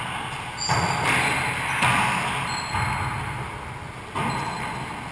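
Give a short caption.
A wallyball struck by players' hands during a rally inside a walled racquetball court.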